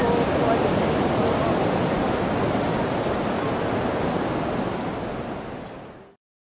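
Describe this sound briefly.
Steady wash of ocean surf on a beach.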